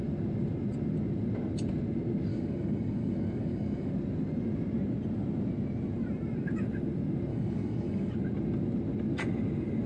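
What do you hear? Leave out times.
Steady low rumble of cabin noise inside a Boeing 737-800 airliner, broken by two sharp clicks.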